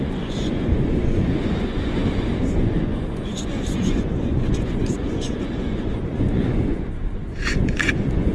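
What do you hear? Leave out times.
Airflow buffeting an action camera's microphone in flight under a tandem paraglider: a loud, steady, low rumble.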